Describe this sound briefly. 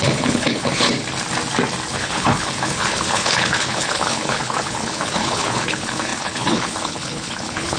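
A metal pot of vegetables boiling, bubbling steadily, with scattered clicks and knocks of metal against the pot.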